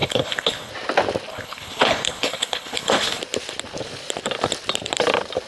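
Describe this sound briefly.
Footsteps crunching irregularly through dry leaves and brush.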